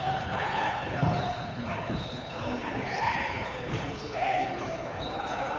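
A volleyball rally in a large gym hall: the ball is struck and hits the hardwood floor, with a sharp hit about a second in. Players shout calls to each other throughout.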